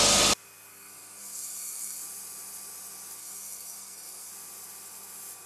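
A Dyson vacuum runs loudly for about half a second, then cuts off abruptly, giving way to the quieter steady whir of a bench belt sander with vacuum dust extraction as the tip of a golf shaft is sanded to strip its paint before gluing. The sound fades out near the end.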